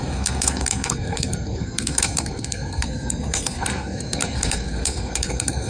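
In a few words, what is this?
campfire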